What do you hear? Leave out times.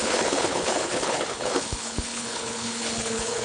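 Upright bagless vacuum cleaner running steadily, its motor pitch wavering a little as it is pushed back and forth over carpet.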